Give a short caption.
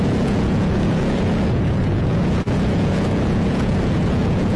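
Onboard sound of an off-road trophy kart's engine running hard through a race start: a loud, rough, steady rumble whose pitch drifts up and down as the throttle changes.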